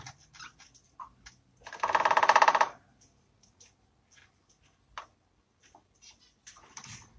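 Male cockatiel tapping its beak rapidly on a hard surface in its cage, a courtship display to draw the female that shows he has found a nest site. A loud run of fast taps lasts about a second, about one and a half seconds in, with scattered single taps before and after.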